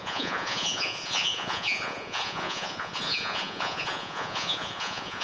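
Table tennis balls knocking on bats and bouncing on tables, from this and neighbouring tables: a busy run of quick clicks mixed with short high pings.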